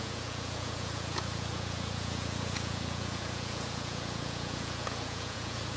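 Steady rushing of a fast-flowing river, with three faint clicks of a knife blade tapping a plastic plate while small onions are sliced.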